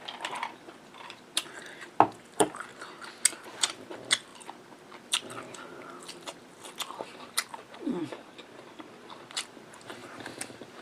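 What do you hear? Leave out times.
Close-miked eating sounds: wet chewing, lip smacks and sharp mouth clicks as a person eats meat curry and rice by hand.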